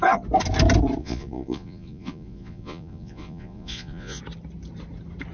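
People eating ice cream with plastic spoons: a sharp click about a third of half a second in and a short vocal sound around half a second in, then faint chewing and small spoon clicks against the cup.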